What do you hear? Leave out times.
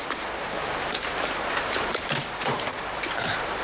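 Scattered clicks and knocks of a man walking to a parked car and getting in, car door and handling sounds, over a steady background hiss.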